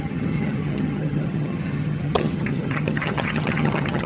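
Outdoor crowd chatter and murmur, with a single sharp knock a little past halfway and a patter of scattered hand claps near the end.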